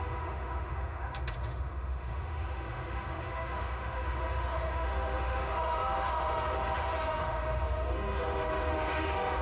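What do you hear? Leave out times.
Horn of a Union Pacific freight train's lead GE AC44CW locomotive, a chord of several tones, sounding a series of long blasts as the train approaches. It grows louder.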